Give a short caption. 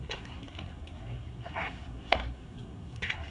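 Hands kneading and scraping chunky, slushy borax slime in a plastic bowl: soft squelches and a handful of short knocks and clicks.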